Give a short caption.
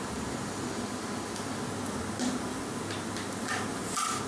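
Tight-fitting plastic sections of a segmented hula hoop being pushed together, giving a few sharp clicks and knocks.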